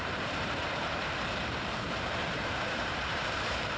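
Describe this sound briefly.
Royal Australian Air Force C-17A Globemaster III's four Pratt & Whitney F117 turbofan engines running loud and steady as it taxis past close by. A faint whine drifts slightly in pitch within the jet noise.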